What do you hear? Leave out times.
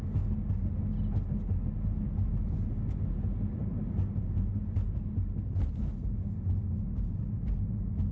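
2016 Chevrolet Malibu 2.0T's turbocharged four-cylinder running through a Borla axle-back exhaust with the resonator deleted: a low, steady exhaust drone while cruising.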